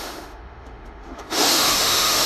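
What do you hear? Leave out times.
Greenworks 82CS34 82-volt battery chainsaw cutting through red oak in several bursts, its motor whine dipping and recovering under load with short pauses between.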